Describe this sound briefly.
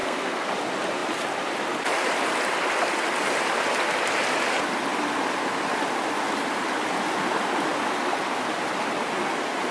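Rocky mountain river rushing over boulders.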